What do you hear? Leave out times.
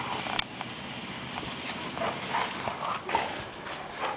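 Two golden retrievers, an adult and a puppy, play-wrestling on concrete: scuffling, with irregular claw taps and scrapes on the ground and brief vocal noises from the dogs.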